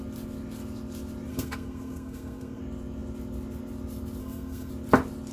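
Sharp kitchen knife slicing through a sushi roll and knocking down onto the board: a light tap about one and a half seconds in, then a sharp knock and a softer one near the end, over a steady low hum.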